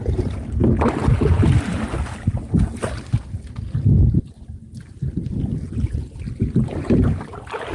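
Wind buffeting the microphone in irregular low gusts, over water lapping around a small craft being pushed along with a pole.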